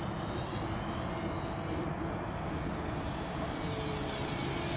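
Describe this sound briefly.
Radio-controlled model airplane's motor and propeller running in flight, a steady drone with a faint held pitch.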